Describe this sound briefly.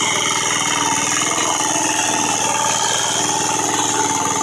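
Small single-cylinder engine of a walk-behind power weeder running steadily at idle, the tiller tines out of the soil and not under load.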